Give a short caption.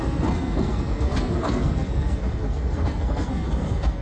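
LNER Class 801 Azuma electric train pulling away along the track, its running noise fading steadily, with a few faint clicks from the wheels.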